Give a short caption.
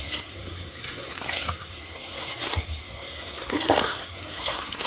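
A person wading through floodwater.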